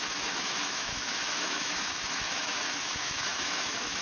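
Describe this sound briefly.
Automatic wire-fed (MIG) welding arc on a pipe-to-flange seam, hissing and crackling steadily.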